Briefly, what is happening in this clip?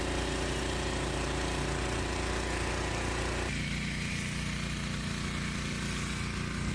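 The 8 hp, 223 cc petrol engine of a high-pressure washer running steadily, driving its triplex pump while a foam lance sprays with a hiss.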